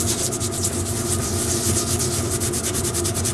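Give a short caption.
Abrasive scouring pad scrubbed rapidly back and forth across the crown of a Triumph Bonneville T140 aluminium piston, scraping off crusty carbon deposits. The scraping strokes come fast and steady.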